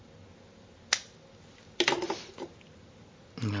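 Spring-loaded lancing device firing to prick a fingertip: a single sharp click about a second in.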